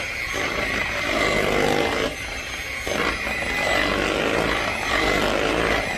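Electric mixer running, its beaters working through a block of cream cheese in a bowl. The motor is steady with a high whine, and the churning swells and dips as the beaters catch the cheese.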